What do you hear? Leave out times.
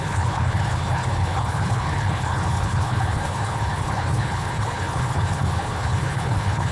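Pot of pork and vegetable soup at a boil on an induction hob, giving a steady low bubbling rumble.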